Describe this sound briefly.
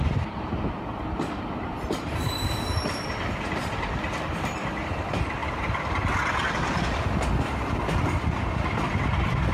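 Passenger train coaches rolling slowly over the rails into a station, a steady low rumble with wheels clicking over the rail joints.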